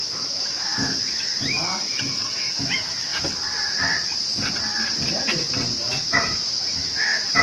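Birds chirping in short, scattered calls over a steady high-pitched insect drone.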